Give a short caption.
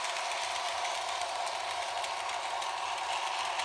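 Märklin HO model freight train running on Märklin M-Track: a steady whirring rattle of metal wheels rolling over the pressed-steel track, with the model locomotive's electric motor humming along.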